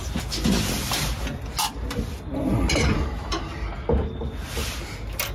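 Sharp clicks and knocks of metal parts and tools being handled in a car's engine bay: one loud click about one and a half seconds in, a heavier knock about a second later, and a lighter click near the end.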